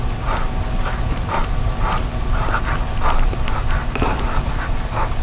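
Handwriting on the paper page of an exercise book: the word 'alphabet' being written as a series of short, soft scratching strokes, about two a second, with a couple of sharp ticks a little past halfway.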